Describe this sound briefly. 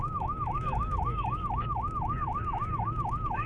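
Emergency-vehicle siren sounding a fast yelp.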